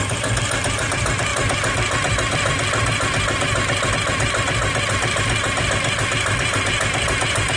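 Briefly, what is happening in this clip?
PM Research 6CI horizontal steam engine running steadily on compressed air, a rapid, even beat. Its exhaust is muffled by a rag wrapped around the exhaust pipe, so the quiet running of the connecting rod linkage comes through. The sound grows brighter.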